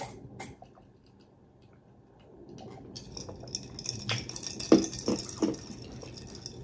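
A person drinking from a glass: a couple of short sips and swallows right at the start, then a few soft mouth and swallowing sounds about halfway through.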